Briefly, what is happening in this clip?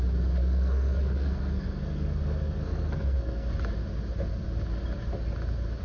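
Scania N94UD double-decker bus driving, heard from inside the saloon: a continuous low engine rumble with road noise that swells and eases, and a few short clicks and rattles.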